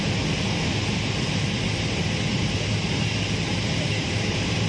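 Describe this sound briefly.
Helicopter in cruising flight heard from inside the cabin: a loud, steady engine and rotor noise with a thin high tone held on one pitch throughout.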